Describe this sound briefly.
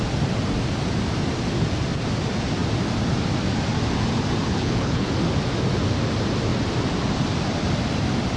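Steady, loud rush of a mountain stream cascading over boulders in a series of small waterfalls.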